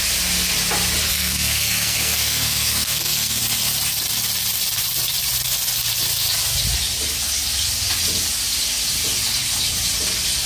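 Fish frying in oil in a pan: a steady sizzle with a few faint pops.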